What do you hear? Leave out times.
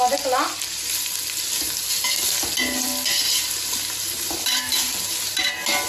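Onions and whole spices frying and sizzling in hot oil in a cooking pot while being stirred.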